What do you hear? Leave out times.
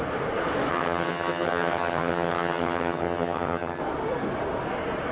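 Steady crowd babble of many indistinct voices in a large hall.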